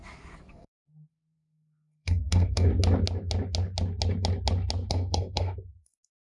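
A small wood-carving chisel digging into the rotten wooden handle of an old screwdriver. It makes a fast, even run of sharp crunching clicks, about five a second, for nearly four seconds, as it cuts away the decayed wood.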